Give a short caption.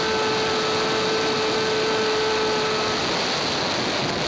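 A 2014 BMW S1000RR's inline-four engine at racing speed, heard onboard.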